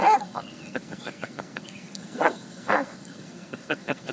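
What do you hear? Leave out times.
Dog making its "monkey sounds".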